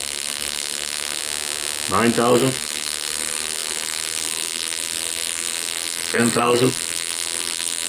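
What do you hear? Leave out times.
Spark plug on a Honda CBR125R's performance-pack ignition arcing rapidly across its gap, heard as a steady electric buzz. The firing rate is stepped up from 8,000 RPM to about 12,600 RPM.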